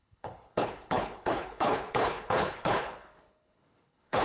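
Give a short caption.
Mallet striking a chisel, chopping waste out of a half-blind dovetail socket across the grain.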